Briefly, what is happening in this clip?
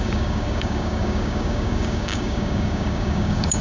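Small metal brackets of a Wilton PowRarm clinking against each other as they are handled.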